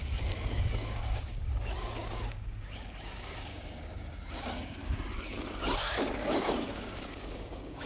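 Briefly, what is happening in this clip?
Traxxas Rustler 4x4 RC truck's electric motor whining, its pitch rising and falling over and over as it accelerates and backs off on the throttle, with several louder surges.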